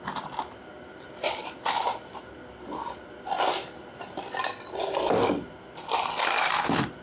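Whiskey glasses handled on a table: short knocks and clinks of glass, with liquid poured from one glass to another and then sipped. The loudest is a sharp glass knock a little past the middle.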